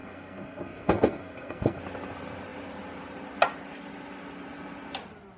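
Everlast PowerTig 250EX TIG welder sitting powered with its cooling fan running in a steady hum, with several sharp clicks and knocks of handling at its front panel. About five seconds in, a click as the machine is switched off, and the fan hum winds down to quiet.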